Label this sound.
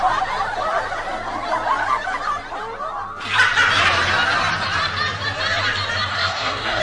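laughter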